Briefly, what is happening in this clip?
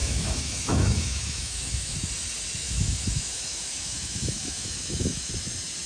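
Shin-Keisei Line electric train standing at a station platform.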